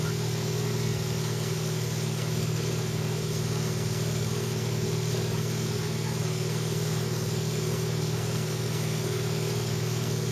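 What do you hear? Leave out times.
Towboat's engine running at a steady speed, with the rush of the churning wake water behind it.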